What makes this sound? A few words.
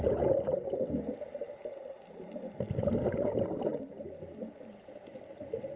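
scuba bubbles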